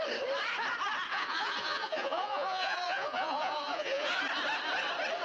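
Several people laughing together without a break, voices overlapping: a woman's put-on, exaggerated laughter with men laughing along.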